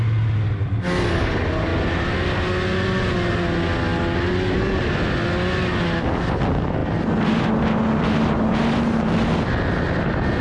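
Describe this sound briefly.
2003 Polaris RMK 700's two-stroke twin engine running hard as the snowmobile climbs through snow, its pitch rising and falling with the throttle.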